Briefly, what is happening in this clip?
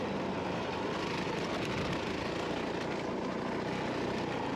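Honda CRF450L's single-cylinder four-stroke engine running steadily as the dual-sport bike rides along a dirt track at around 35 km/h.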